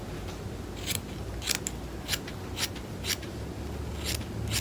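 Scissors snipping through fabric: faint, short, separate snips, about ten of them, coming roughly every half second as an uneven edge is trimmed straight.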